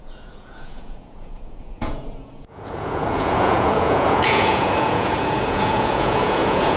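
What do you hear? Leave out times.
Overhead chain hoist lifting a welding machine.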